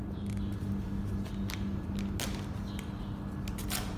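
Gloved hands handling a syringe, making a few short sharp clicks and crackles, the loudest near the end, over a faint steady hum.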